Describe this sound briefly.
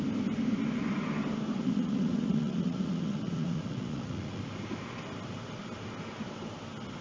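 Car cabin noise while driving.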